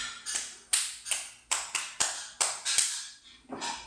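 Sharp wooden clicks of abacus beads being flicked against each other and the frame, about two to three a second in an uneven rhythm, each ringing briefly, with a short gap a little after three seconds in.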